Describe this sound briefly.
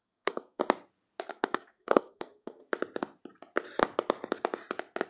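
Fingers tapping quickly on a cardboard card box, in rapid runs of crisp taps with short pauses between runs.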